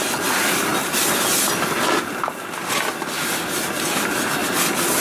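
Rag rubbing over a metal propeller blade in an acetone wipe-down, with a few sharp clicks and knocks from handling.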